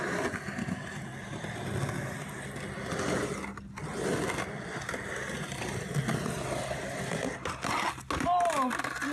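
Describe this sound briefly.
Skateboard wheels rolling over rough concrete with a steady grinding rumble, broken by a handful of sharp clacks as the board hits the ground.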